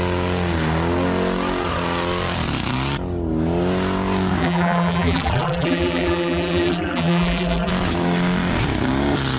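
Sand rail dune buggy's engine at hard throttle, its pitch climbing and dropping several times as the driver works the throttle across the sand.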